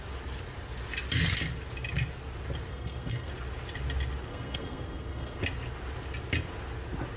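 Horseshoe bicycle frame lock and its metal mounting brackets being handled, giving scattered small metal clicks and clinks with the keys in the lock jangling. One sharp metal clack rings briefly about a second in.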